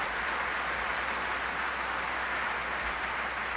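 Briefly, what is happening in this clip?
Audience applauding.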